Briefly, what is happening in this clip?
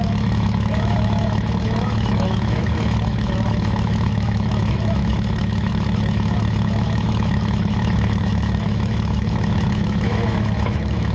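Demolition-derby compact car's engine idling steadily, heard from inside its stripped-out cabin.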